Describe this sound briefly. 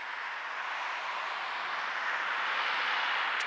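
Boeing 777's twin jet engines at takeoff thrust, heard from a distance: a rushing roar that grows steadily louder as the airliner accelerates down the runway toward liftoff.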